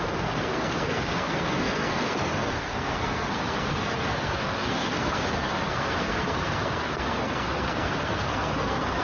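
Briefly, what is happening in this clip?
Steady wash of lake water lapping at the shore, with some wind on the microphone.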